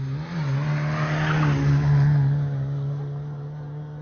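Rally car driving past at speed on a tarmac special stage, its engine held at high revs with a brief rise in pitch about half a second in. The sound peaks about two seconds in and then fades as the car pulls away.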